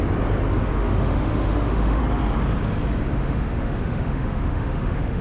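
Steady rushing noise from riding a bicycle along a city road: wind on the microphone and tyres on tarmac, with car traffic around.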